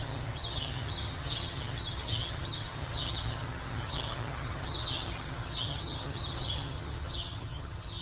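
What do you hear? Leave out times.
Small birds chirping.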